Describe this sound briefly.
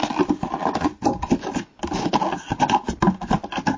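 Cardboard trading-card box being handled and opened.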